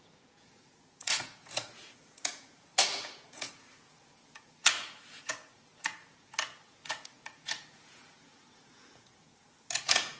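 Hamann Manus E mechanical calculator being reset by hand: a string of about a dozen separate sharp metallic clicks and clacks, the loudest about two and a half and four and a half seconds in, as its levers and clearing knob are worked and the digit wheels snap back to zero.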